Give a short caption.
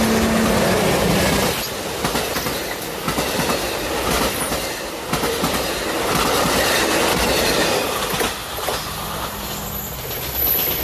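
Commuter passenger train passing close by on the tracks, its wheels clattering over the rails.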